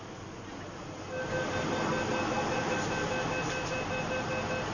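MTR K-Train door-closing warning beeping in a quick, even run of short tones from about a second in until near the end, as the sliding doors shut. A steady hum from the train car runs underneath.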